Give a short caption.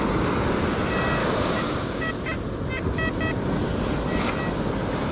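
XP Deus 2 metal detector giving repeated short high-pitched beeps as its coil passes back and forth over a target reading 93–94, which the detectorist takes for a coin. Steady surf and wind noise sit underneath.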